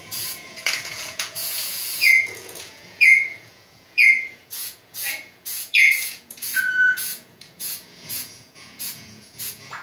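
Aerosol spray-paint can sprayed in short bursts of hiss. Several short high chirps that fall in pitch are the loudest sounds, about once a second from one and a half to five and a half seconds in.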